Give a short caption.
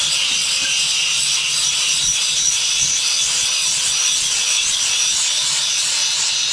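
Electric handheld angle grinder running steadily, its disc grinding metal with a continuous harsh hiss.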